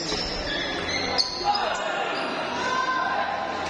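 Table tennis rally: the celluloid ball clicks off rubber paddles and the table a few times, the sharpest hit about one and a half seconds in, echoing in a large hall.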